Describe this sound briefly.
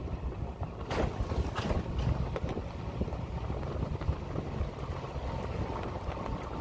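Chevrolet Silverado pickup driving on a dirt road.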